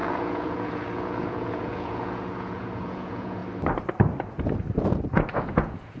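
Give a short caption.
Live-fire explosions on a range.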